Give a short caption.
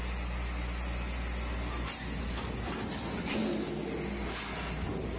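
Heavy machine engine running steadily under a hydraulic orange-peel scrap grapple.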